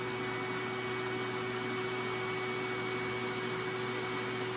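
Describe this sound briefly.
Steady motor hum with a constant low whine, with faint rubbing of hands pressing carpet down along a seam.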